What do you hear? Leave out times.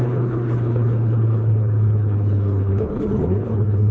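1997 Honda Civic's four-cylinder engine heard from inside the cabin while driving. Its pitch climbs.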